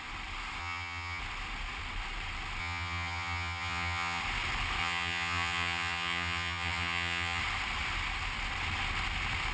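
Motorcycle riding at speed on a winding road: steady wind rush and road noise, with the engine's rumble beneath. It gets a little louder about three and a half seconds in.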